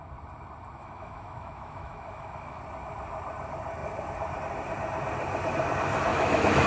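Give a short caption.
A tram passing by.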